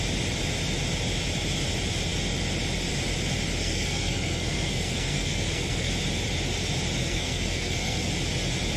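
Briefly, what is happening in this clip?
Steady, loud noise of an Airbus A380's jet engines running, heard from the pushback tug under the nose gear.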